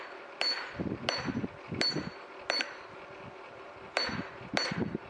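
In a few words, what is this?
forging hammer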